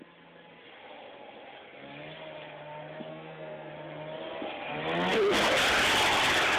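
Polaris Indy 340 fan-cooled two-stroke snowmobile engine revving as the sled approaches, its pitch rising, then passing very close and loud for about two seconds before easing off.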